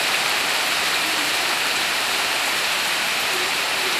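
Heavy tropical rain pouring down on a wet yard and nearby roofs: a steady, even hiss with no let-up.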